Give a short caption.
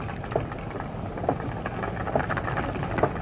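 Lava erupting underwater.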